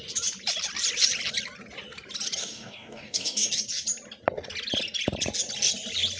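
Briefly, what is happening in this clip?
A flock of budgerigars chattering together, a dense stream of quick overlapping chirps and clicks.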